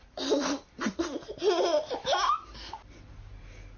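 Laughter in several bursts over the first three seconds, with quick rises in pitch, followed by a faint low hum.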